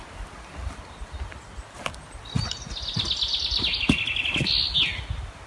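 A songbird sings one fast trill of about two and a half seconds that steps down in pitch and ends in a quick falling flourish. Soft footfalls and knocks on the forest floor sound underneath.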